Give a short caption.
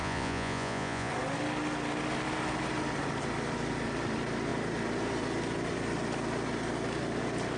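Steady motor-vehicle noise, a continuous even drone with shifting engine pitch.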